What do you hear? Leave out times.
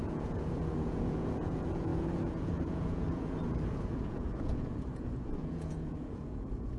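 Rally car engine heard from inside the cabin, pulling hard through the gears with a change in pitch at each shift.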